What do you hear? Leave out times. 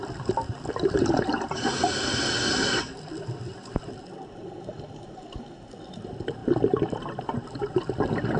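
Scuba diver breathing through a regulator underwater.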